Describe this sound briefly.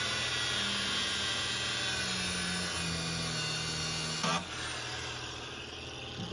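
Angle grinder cutting into the rusty metal of an old truck body.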